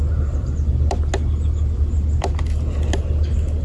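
Push-buttons on a Spartan trail camera's keypad being pressed, about five sharp clicks at uneven intervals as photos are scrolled through, over a steady low rumble.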